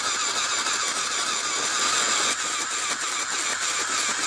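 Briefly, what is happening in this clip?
Plastic ice-cube tray being twisted, with scattered clicks and knocks as frozen yogurt-and-fruit cubes are worked loose.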